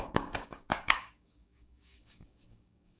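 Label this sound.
hand tapping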